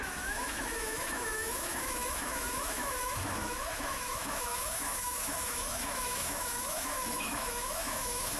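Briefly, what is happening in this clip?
Compressed-air paint spray gun hissing steadily as it sprays, with a warbling tone running underneath.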